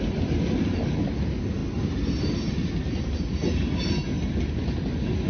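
Norfolk Southern freight train rolling past, a steady heavy rumble of cars on the rails, with a faint high wheel squeal about two to four seconds in.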